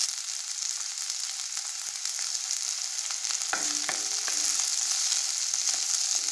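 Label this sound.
frying onions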